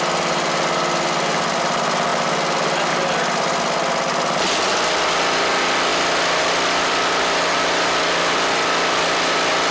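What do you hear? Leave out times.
Briggs & Stratton engine of a Craftsman LT1500 lawn tractor running steadily.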